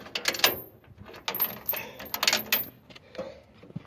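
Metal trailer-hitch hardware clinking and rattling: a cluster of quick clicks and jingles in the first second, then a longer run of them from about one and a half to three seconds in.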